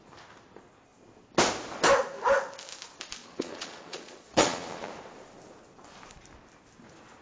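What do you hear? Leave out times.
Fireworks and firecrackers going off.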